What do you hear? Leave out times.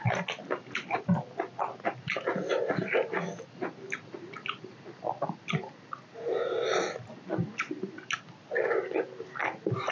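Close-miked wet chewing of a mouthful of rice and fish curry, with frequent sharp irregular smacks and clicks from the lips and mouth.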